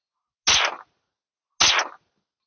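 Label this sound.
gunshot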